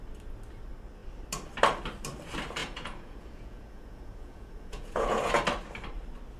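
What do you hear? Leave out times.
A serving utensil scraping and clinking against a skillet and a ceramic bowl as cooked pasta is scooped into the bowl. The sound comes in a few short bursts of clatter.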